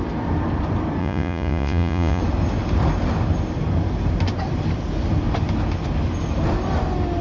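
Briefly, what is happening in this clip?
Blackpool Western Train heritage tram 733 running along the promenade track, heard from inside its rear saloon car: a steady low rumble with scattered clicks and knocks.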